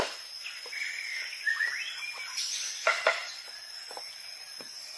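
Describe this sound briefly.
Forest birds calling in short whistled glides.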